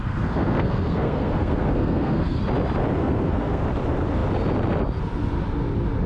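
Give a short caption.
Heavy wind rumble on the microphone while riding a Dualtron X2 Up electric scooter, with a faint high whine that comes and goes.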